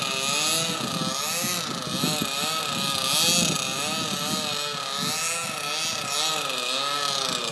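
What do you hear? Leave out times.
OS .40 FP two-stroke glow engine of an RC model aerobatic plane, running through a MACS header and CCM muffler and turning an 11x4 propeller in flight. Its buzzing note rises and falls continually as the plane passes and manoeuvres.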